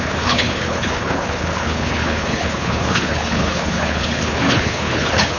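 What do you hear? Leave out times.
Caterpillar 320B hydraulic excavator's diesel engine running steadily under load as its bucket digs through rubble.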